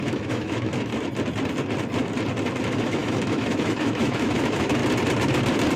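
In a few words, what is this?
drums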